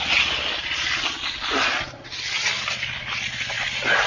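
Wet concrete being scraped and spread with hand tools: a continuous rough, wet scraping that rises and falls stroke by stroke, with a short break about two seconds in.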